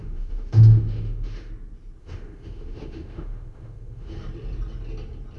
Singing/rumbling wire at the exSoviet military base, Vogelsang, Zehdenick, Germany - Wind in abandoned fencing-wire as heard by contactmics
This random pile of fencing wire abandoned decades ago is still silvery and un-rusted, but grass and other plants grow through it. In wind it moves as complex interlinked system creating percussive hums from low bass to higher pitches that reverberate inside. Unhearable to the ear, but audible to contact mics.
The contact mics are the simplest self made piezos, but using TritonAudio BigAmp Piezo pre-amplifiers, which are very effective. They reveal bass frequencies that previously I had no idea were there.
25 August 2021, ~16:00